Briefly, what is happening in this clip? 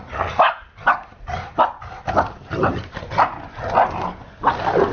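Dogs barking and growling in rough play, with many short sharp barks over stretches of play growling.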